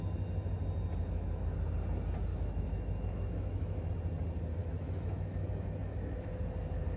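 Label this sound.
freight train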